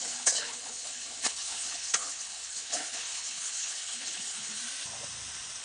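Cubed squash frying in an oiled pan, sizzling steadily, while a slotted metal spatula stirs it and clinks against the pan about five times in the first three seconds. A low hum comes in near the end.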